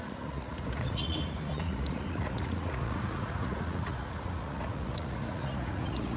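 A motor vehicle's engine running close by: a steady low hum over street traffic noise, with a few light clicks.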